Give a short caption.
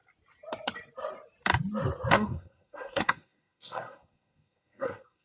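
Computer mouse clicking several times as answers are marked and the page is scrolled.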